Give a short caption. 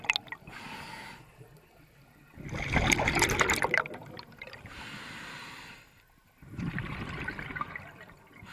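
Scuba diver breathing through a regulator underwater.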